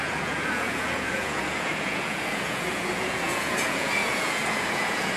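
Hong Kong double-decker electric trams passing close by, a steady rumble and rattle of the cars running on their rails.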